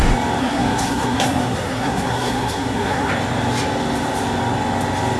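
Steady mechanical hum of a stairway bicycle conveyor belt running, with a few faint footsteps on the stairs.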